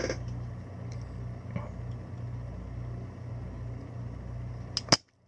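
Spring-loaded desoldering pump held to a melted solder joint on a circuit board, firing with a sharp snap about four and a half seconds in as it sucks up the solder. A steady low hum and a few faint tool clicks run underneath.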